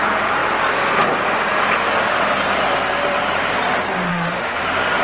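A heavy machine's engine running steadily under a dense, even noise, likely the engine of a mobile cold-asphalt mixer at work.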